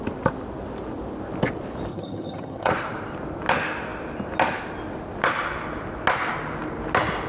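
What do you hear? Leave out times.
Fiskars X10-S axe chopping a wooden pole laid across a stump chopping block.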